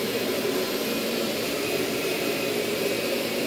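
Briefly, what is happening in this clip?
Kirby upright vacuum running with its carpet shampoo attachment, a steady loud motor whir as the machine is worked back and forth over the carpet.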